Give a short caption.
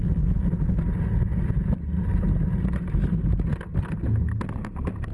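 Heavy wind rush on the camera microphone and the rattle and knocking of a mountain bike riding fast down a rough trail.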